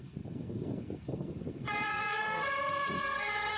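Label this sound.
siren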